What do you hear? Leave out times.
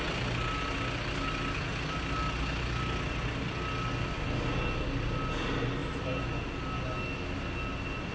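Reversing alarm of a Mercedes-Benz Citaro passenger shuttle bus beeping repeatedly at a steady pace, over the low running of the bus's engine on a ferry's enclosed vehicle deck.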